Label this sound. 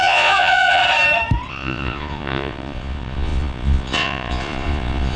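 rooster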